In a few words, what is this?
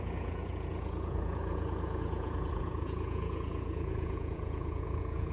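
tractor engine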